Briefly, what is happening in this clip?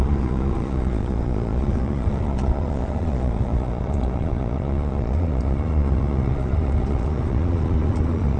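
Heavy truck's diesel engine heard from inside the cab, running low and steady as the truck pulls away and moves up through the gears.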